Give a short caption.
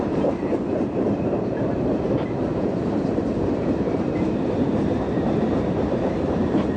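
Two freight trains' cars rolling past side by side on two tracks, a steady rumble of steel wheels on rail. Thin, faint wheel squeals come and go.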